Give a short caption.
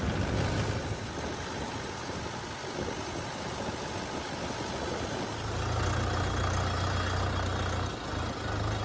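Tractor diesel engine started with the key.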